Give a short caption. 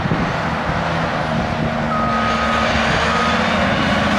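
John Deere 450C LC excavator's diesel engine working steadily under hydraulic load as it dumps and digs.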